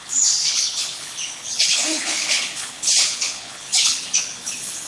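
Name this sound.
animal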